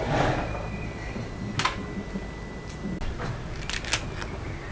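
Pomegranate arils being worked loose by hand and dropping into an enamel pot: a few sharp clicks and taps over a soft rustle. One click comes about two seconds in and two close together near the end.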